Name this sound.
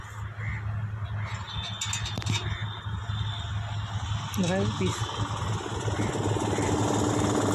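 vehicle engine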